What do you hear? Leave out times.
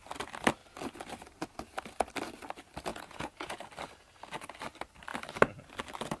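A cat rustling and scratching about inside a cardboard box.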